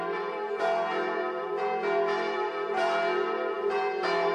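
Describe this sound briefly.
Church bells pealing, one strike after another, their overlapping ringing merging into a sustained hum.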